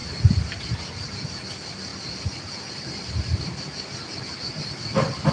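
Insects chirring steadily, a high even buzz, with a couple of faint knocks about four and a half seconds in.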